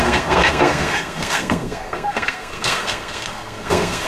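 Irregular knocks and thumps of people moving about inside a wooden catamaran hull.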